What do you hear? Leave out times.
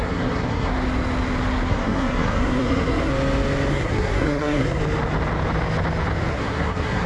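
2022 Yamaha XSR900's CP3 inline three-cylinder engine running at a steady ride, its note holding and slowly rising and falling. Heavy wind rush on the microphone runs under it throughout.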